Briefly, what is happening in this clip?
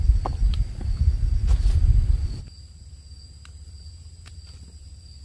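Insects trilling steadily at a high pitch, in two high tones, one with a fast even pulse.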